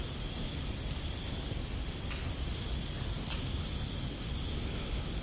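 Steady high-pitched chorus of crickets, with two faint clicks about two and three seconds in.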